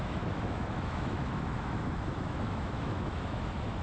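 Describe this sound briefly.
Steady deep rush of wind and tyre noise from a car cruising at freeway speed, picked up by a camera mounted outside on the hood, with wind buffeting the microphone.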